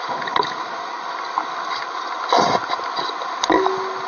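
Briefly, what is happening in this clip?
Underwater ambience heard through a camera housing.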